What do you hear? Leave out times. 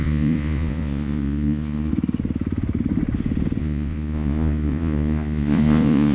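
Honda CRF250R dirt bike's single-cylinder four-stroke engine running under riding load.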